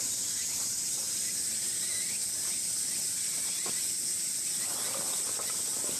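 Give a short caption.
High, steady drone of cicadas.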